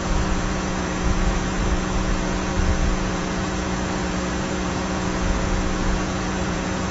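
Steady electrical mains hum, with a few soft, low bumps scattered through it.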